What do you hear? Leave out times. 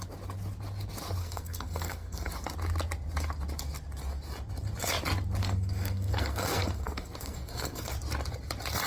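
Brown paper mailer being torn open and crinkled by hand: irregular ripping and rustling of the paper.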